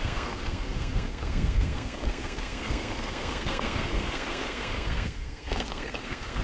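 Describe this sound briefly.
Wind rushing over the action camera's microphone as a mountain bike descends a dirt trail at speed, with tyre noise on the dirt and the odd rattle or knock from the bike over bumps.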